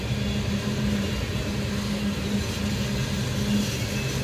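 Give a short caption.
Train of ethanol tank cars rolling past, a steady noise of steel wheels on the rails.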